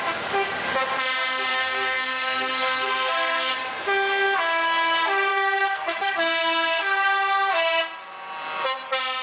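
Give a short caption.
Truck air horns sounding in long runs of changing notes, like a tune played on the horns.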